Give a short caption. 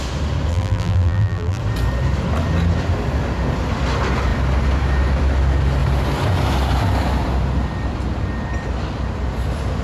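Tracked excavators' diesel engines running at a demolition site, rising and falling with load as they dig, with occasional clanks and rattles of broken brick and concrete.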